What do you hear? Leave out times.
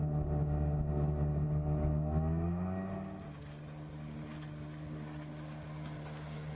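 Arctic Cat Tigershark Montego personal watercraft's two-stroke engine running under way.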